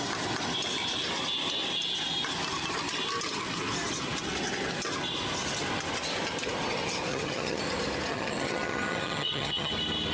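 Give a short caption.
Metal spatula scraping and clanking against a steel wok as vegetable noodles are stir-fried over a gas burner, with a few brief high-pitched squeals of metal on metal over a steady hiss.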